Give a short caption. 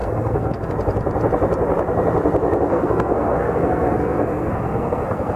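Firefighting helicopter with a water bucket flying overhead, its rotor and engine a steady, rapidly throbbing drone.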